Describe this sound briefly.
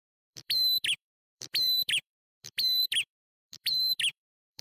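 Looped lure recording of a ciblek klawu (prenjak atas) calling.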